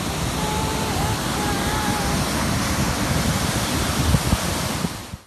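Tahquamenon Falls: a steady, heavy rush of water pouring over the falls, fading out about five seconds in.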